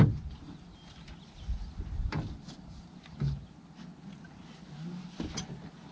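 Scattered knocks and thumps on a fishing boat's deck and hull, about five over several seconds, as people shift about at the bow with a fish held in the landing net.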